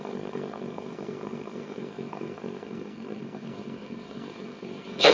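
A vehicle engine running with a steady, evenly pulsing note. About five seconds in, a loud sudden crash-like burst comes, followed by a second smaller one.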